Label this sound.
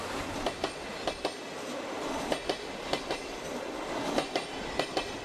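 steam train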